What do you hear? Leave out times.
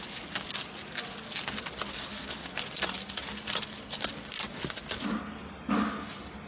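A kitten's claws kneading and scratching at a flaking, peeling board.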